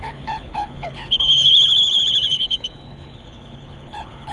Laysan albatross dancing ... Sand Island ... Midway Atoll ... calls and bill clapperings ... open Sony ECM959 one point stereo mic to Sony Minidisk ... warm ... sunny blustery morning ...